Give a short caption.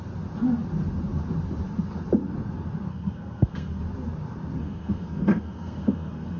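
Seibu 8500-series rubber-tyred guideway train (Leo Liner) running, heard from on board.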